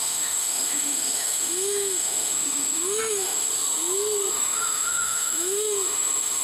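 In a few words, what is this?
animal call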